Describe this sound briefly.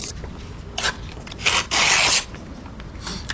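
A cloth or wipe scrubbing along the exhaust header pipe of a Triumph Speed Twin, an uneven rubbing and scraping with short crackles.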